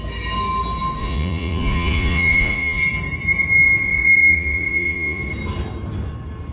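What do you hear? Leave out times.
A Stadler GTW diesel light-rail train passing close on a sharp curve.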